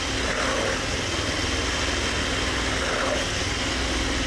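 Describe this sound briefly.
Electric hand mixer with a single whisk attachment running steadily, whipping cream in a stainless steel bowl; the cream is half whipped.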